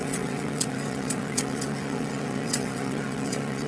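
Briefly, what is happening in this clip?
Stick-welding arc crackling and sputtering, with frequent sharp pops, over the steady hum of the welding machine.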